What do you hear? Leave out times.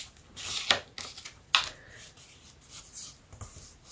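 Sheets of scrapbook paper being handled and folded by hand: soft, irregular rustling and crinkling with a few sharp crackles as the paper is creased.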